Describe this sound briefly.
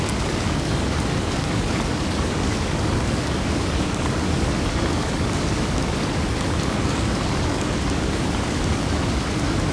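A steady, even wash of noise, like rain, deepest in the low range, with faint scattered ticks and no change throughout.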